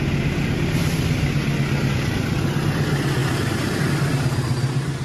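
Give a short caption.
Argo Cheribon express train passing through the station at speed. The diesel-electric locomotive's loud, low rumble comes first.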